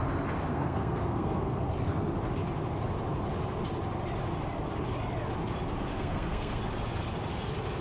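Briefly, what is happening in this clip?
Big Thunder Mountain Railroad mine-train roller coaster running along its track: a steady, loud rumble of the train's wheels with rushing wind.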